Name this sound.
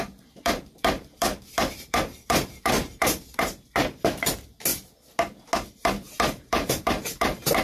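wood chopping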